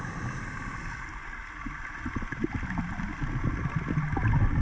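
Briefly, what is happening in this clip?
Underwater sound of a camera moving through lake water.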